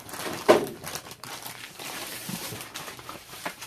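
Clear plastic sleeve crinkling and rustling as a rolled diamond-painting canvas is worked out of it by hand, with one louder crackle a little under a second in.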